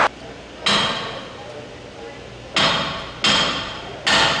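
Sledgehammer striking the steel anchor-chain stopper gear: four sharp metallic blows at uneven intervals, each ringing and fading away. This is the hammering used to knock the chain stopper free so the anchor can be let go.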